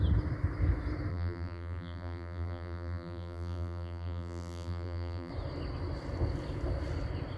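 Wind buffeting the microphone in uneven gusts, with a few faint bird chirps and a faint steady high insect-like tone in the second half.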